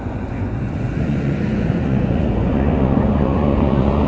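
Engine of an Ashok Leyland Bada Dost pickup truck running, with a steady low rumble that grows gradually louder.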